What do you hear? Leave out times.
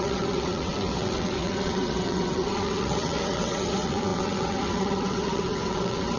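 Engine-driven high-pressure drain-cleaning jetter running steadily at high pressure while its rotary nozzle sprays inside a pipe.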